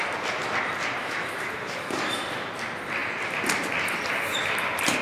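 Table tennis ball clicking on paddles and the table in a rally, irregular sharp ticks, over a steady background hubbub of a busy hall.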